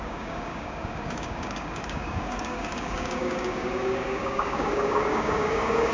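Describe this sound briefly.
Electric freight trains passing.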